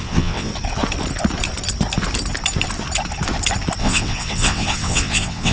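Footsteps walking along a wet, muddy dirt trail: soft irregular impacts at about two steps a second. A faint steady high tone sits behind them.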